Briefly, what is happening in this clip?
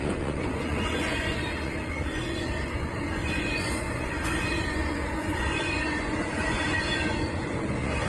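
Double-stack intermodal freight cars rolling past at track level: a steady rumble of wheels on rail, with high-pitched, wavering wheel squeal throughout.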